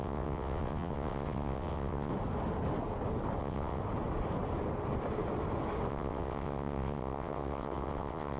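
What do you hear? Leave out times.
Steady wind rushing over the action camera's microphone at downhill speed, mixed with the rolling hum of a fat bike's wide tyres on gravel, with a few faint ticks.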